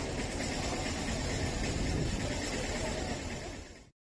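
Outdoor crowd ambience: a steady low rumble with faint voices of people around, cutting off abruptly at the end.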